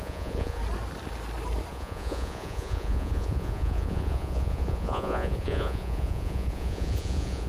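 Sightseeing boat's engine running with a steady low rumble. A person's voice is heard briefly a little past the middle.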